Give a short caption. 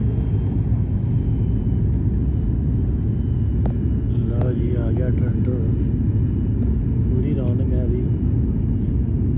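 Airliner cabin noise: a loud, steady rumble of engines and airflow.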